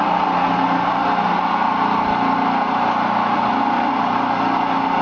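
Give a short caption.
Electric gear motor of a Ransome 1000 lb welding positioner running steadily as the pendant control drives the table.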